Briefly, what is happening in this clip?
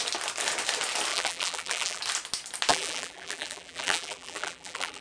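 Plastic snack bag crinkling loudly as it is handled and pulled open.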